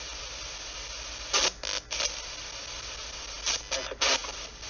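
Spirit box radio scanning through stations: a steady static hiss broken by short, loud bursts of radio noise, a cluster about one and a half to two seconds in and another about four seconds in.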